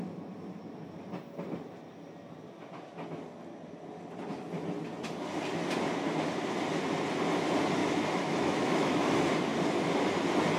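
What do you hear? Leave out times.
Running sound heard from inside a JR Kyushu 303 series electric train car.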